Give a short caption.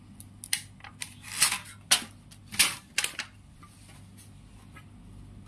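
Thin aluminium foil food trays being handled and set down, giving irregular bursts of crinkling and clicking over a steady low hum.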